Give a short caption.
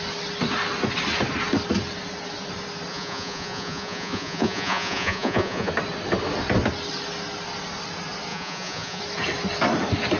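Vacuum cleaner running steadily with a constant whine, with irregular knocks and scrapes as it works inside an opened tumble dryer, sucking out dust.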